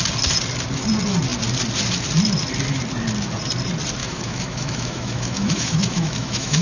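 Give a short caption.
Kitten playing with a feather wand toy.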